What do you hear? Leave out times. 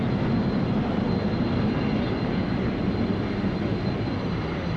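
Four jet engines of a Boeing 747 freighter at takeoff power through the takeoff roll and climb-out.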